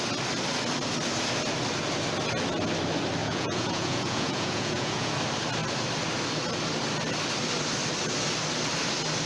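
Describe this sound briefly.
Engine-driven pulse thresher running steadily while threshing beans, a loud, even rushing noise from the small engine and the threshing drum.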